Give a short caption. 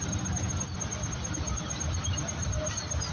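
Insects, crickets, keeping up a steady high-pitched drone.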